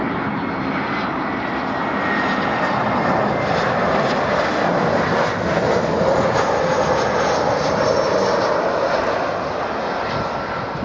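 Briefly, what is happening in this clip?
Airbus A321 jet airliner on final approach passing low and close.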